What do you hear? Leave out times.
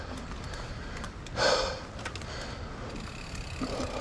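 Mountain bike riding through overgrown brush on a muddy trail: scattered snaps and ticks of twigs and the bike.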